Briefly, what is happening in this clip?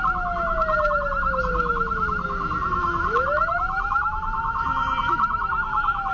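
Ambulance siren sounding continuously with two tones at once.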